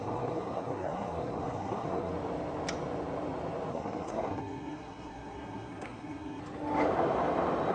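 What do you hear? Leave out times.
Tarnow TUJ50M centre lathe running under power: a steady mechanical hum with gear tones and a few light clicks.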